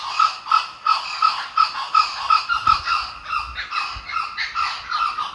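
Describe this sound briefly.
A kookaburra's laughing call.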